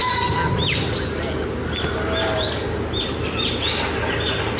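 Songbirds chirping, many short high calls overlapping several times a second, with quick falling whistles and one held whistled note near the start.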